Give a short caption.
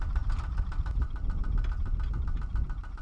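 Kubota ZT140 single-cylinder diesel engine on a two-wheel walking tractor, running steadily with an even, rapid firing beat.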